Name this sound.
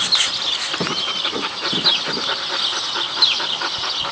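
birds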